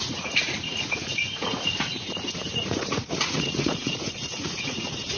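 Goats' hooves walking and scuffing over dry leaves and dirt, with irregular small clicks and leaf rustling.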